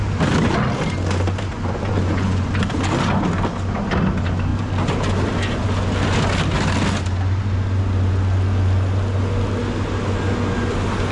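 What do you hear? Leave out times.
A motor vehicle running, with a steady low drone throughout.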